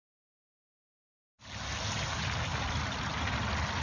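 Silence, then about one and a half seconds in, fish frying in a pot of hot oil on an outdoor propane fryer cuts in abruptly: a steady sizzling hiss with a low rumble underneath.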